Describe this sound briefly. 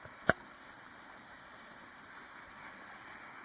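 Small waterfall cascading between boulders into a rock pool: a steady rush of water.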